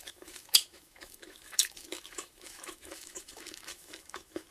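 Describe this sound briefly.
Close-up mouth sounds of someone chewing and crunching fried chicken and rice: many small wet clicks and crunches.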